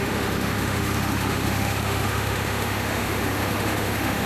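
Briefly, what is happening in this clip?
Tractor engine running steadily, driving a hitched chaff cutter that chops green fodder stalks and blows the chopped fodder up its delivery pipe.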